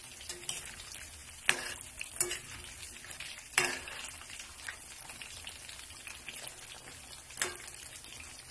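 Sweet potato wedges deep-frying in hot oil, a steady sizzle. A spatula stirring them knocks and scrapes sharply against the pan a few times, loudest a little over one and three seconds in.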